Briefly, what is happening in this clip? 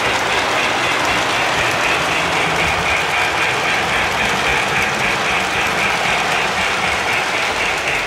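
Lionel Hogwarts Express O-gauge model train running on its track.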